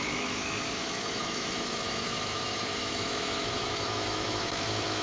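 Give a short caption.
Hyper Tough 20 V brushless cordless impact wrench hammering under full load against a hydraulic test rig.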